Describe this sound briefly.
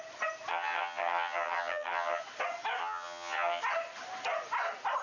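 Hunting dogs yelping and barking continuously in quick, overlapping cries, the excited calling of dogs working a trail through the grass.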